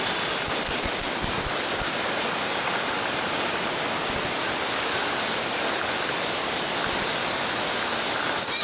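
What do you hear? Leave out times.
Insects chirping.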